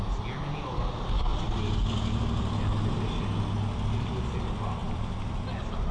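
Low steady hum of a vehicle running, setting in about two seconds in.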